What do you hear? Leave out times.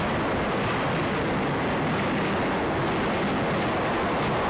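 BNSF intermodal freight train passing, its cars rolling by with steady, loud wheel-on-rail noise that does not let up.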